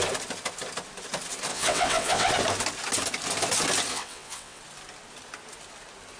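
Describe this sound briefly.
Domestic pigeons cooing in several wavering bouts, with three loud rustling bursts.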